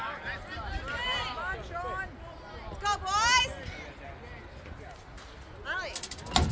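Voices of players and onlookers calling out across a baseball field, raised and unclear, over a low rumble. A single sharp knock about six seconds in.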